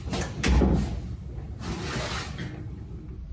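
Oven door pulled open with a few knocks and a heavy clunk about half a second in, then the metal baking sheet of cookies sliding out over the oven rack.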